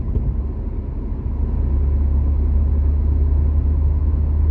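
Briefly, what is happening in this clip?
A stock 1984 Mazda 929 hatchback's engine and road noise heard inside the cabin while cruising: a steady low drone.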